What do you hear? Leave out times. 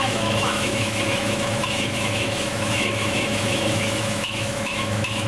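Rice being stir-fried in a wok: the metal wok spatula scrapes and clinks against the pan over a steady sizzle, with a steady hum underneath.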